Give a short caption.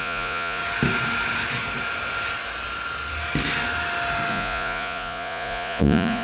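Small handheld rechargeable bladeless fan running, a steady high motor whine over rushing air, with a few knocks from handling.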